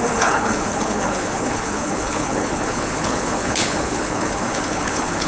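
Steady background hiss with a few faint ticks and one sharp click about three and a half seconds in, from hands fitting wires and screws at the switch terminals of a wooden switchboard.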